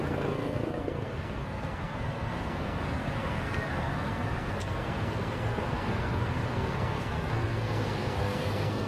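Steady low rumbling ambience of a busy outdoor street-food market, like road traffic.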